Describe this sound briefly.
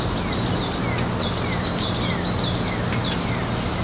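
Songbirds chirping.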